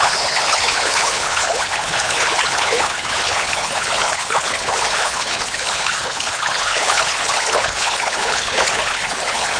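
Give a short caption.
Fast-flowing river rushing over rocks in rapids: a steady, full hiss of churning water with fine crackle, even in level throughout.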